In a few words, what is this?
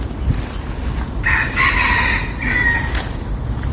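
rooster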